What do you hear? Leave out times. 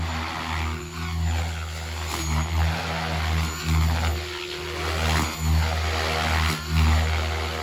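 3D radio-controlled helicopter flying.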